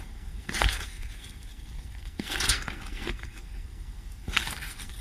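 Newspaper and plastic crinkling in three short bursts as they are gripped with pliers to pull the skin off a hanging eel.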